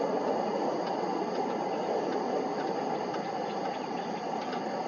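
Insect trilling in a rapid, high-pitched pulsed trill that breaks off briefly about one and a half seconds in and starts again a second later, over a steady low hiss.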